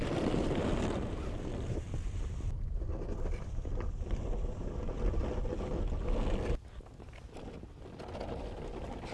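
Wind buffeting the microphone outdoors: a steady low rumble with hiss. It drops abruptly to a softer level about six and a half seconds in.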